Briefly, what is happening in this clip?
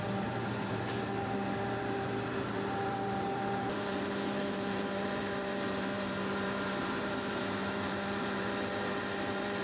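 CompKorea CKDX 660 rotary screw air compressor running.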